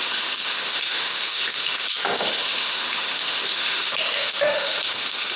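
Marinated chicken kabab pieces deep-frying in hot oil in a kadai, a steady sizzle. The sound drops out for a moment near the end.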